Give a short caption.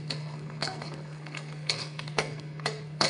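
Steel spatula stirring diced carrot and egg in frying oil in a kadhai (wok), with irregular sharp taps and scrapes of metal on the pan. A steady low hum runs underneath.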